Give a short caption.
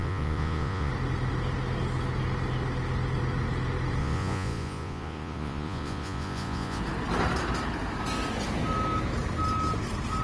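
Heavy recovery truck's diesel engine running steadily as it tows a double-decker bus.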